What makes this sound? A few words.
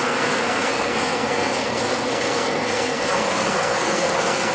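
metal lathe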